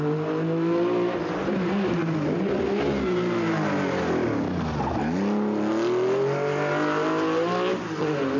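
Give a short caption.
Porsche 911 rally car's flat-six engine revving hard at speed, its pitch climbing and dropping again and again through gear changes and lifts as the car passes.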